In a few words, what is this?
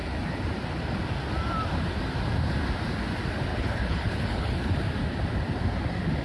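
ocean waves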